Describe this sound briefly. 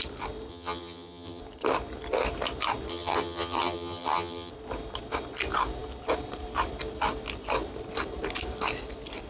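Close-up eating sounds: crunchy bites and chewing.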